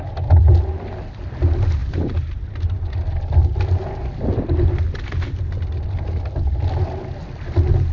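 Coxed four rowing shell under way: wind rumbling on the boat-mounted camera microphone, swelling and easing with the rowing stroke, with sharp clicks and knocks from the oars and rigging and a wash of water along the hull.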